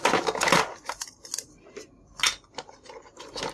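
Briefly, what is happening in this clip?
Hard plastic pieces of a Minnie Mouse toy kitchen playset (pot lids, cups, the carry case) being picked up, set down and knocked together, in short clattering bursts with brief pauses between them.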